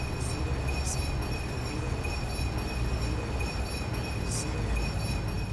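Green glass beer bottle rolling on a concrete floor: a continuous rumbling roll with a steady high ringing from the glass.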